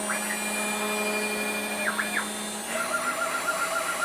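6040 CNC router's spindle running steadily at about 12,000–15,000 RPM, with the stepper motors whining as the head travels down to the ABS sheet. About three seconds in a wavering, pulsing tone starts as the single-flute end mill moves into the cut.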